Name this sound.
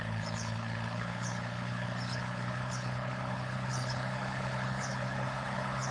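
engine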